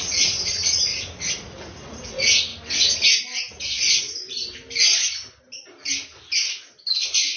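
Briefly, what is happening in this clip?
A flock of aviary lovebirds calling all at once: a dense, continuous stream of high, shrill chirps and chatter.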